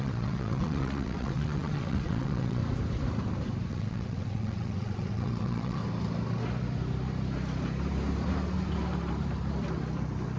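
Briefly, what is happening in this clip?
Dune buggy engine running steadily at driving speed, a continuous low drone with a noise haze of the ride over it.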